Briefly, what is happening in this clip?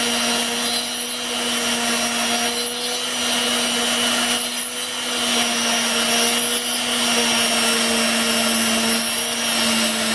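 HILDA 400-watt rotary tool running a small HSS drill bit into a brass part: a steady motor whine with the sound of the bit cutting.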